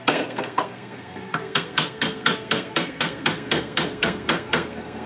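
Hammer tapping on a valve of a 1942 Briggs & Stratton Model A engine to free it for removal: a couple of separate taps, then a steady run of quick light strikes, about four a second, that stops near the end.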